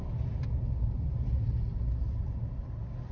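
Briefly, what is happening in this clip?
Car being driven along a street, heard from inside: a steady low rumble of engine and road noise.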